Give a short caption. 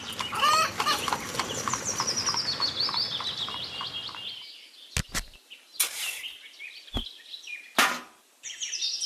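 Small birds chirping.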